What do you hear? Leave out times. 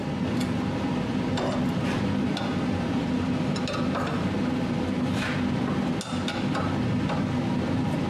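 Blacksmith's hand hammer striking hot steel on an anvil, in runs of quick blows with short pauses between, over a steady hum.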